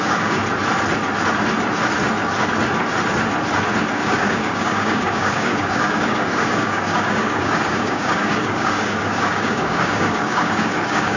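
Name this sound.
printing press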